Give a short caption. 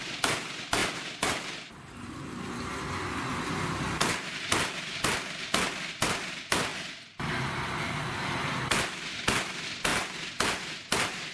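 Pistol shots from a compensated race pistol with a red-dot sight.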